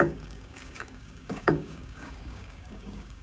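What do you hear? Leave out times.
Pork frying quietly in a pan.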